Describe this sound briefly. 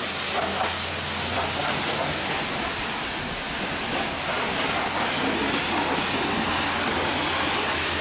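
A pressure-washer lance fires a high-pressure jet of water against the painted panels and wheel of a truck cab, making a continuous hiss of spray.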